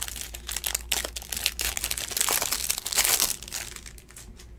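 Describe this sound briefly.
Clear plastic wrapping on a trading-card pack crinkling loudly as hands work it open.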